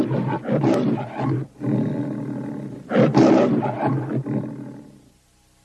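The MGM studio logo's lion roaring: loud roars at the start and again about two and a half seconds in, with a weaker one between, fading out shortly before the end.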